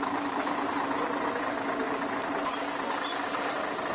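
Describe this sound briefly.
Scania CN113ALB articulated city bus's diesel engine running at idle.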